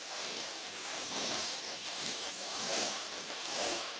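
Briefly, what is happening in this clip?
Gravity-feed air spray gun hissing steadily as it sprays paint onto a helmet. The hiss is broken by a few very short gaps.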